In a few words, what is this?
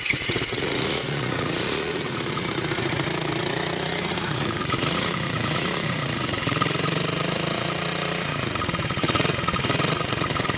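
ATV engine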